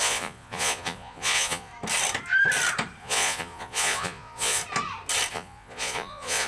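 Hand socket ratchet clicking in repeated back-and-forth strokes, about two or three a second, undoing a guard bolt.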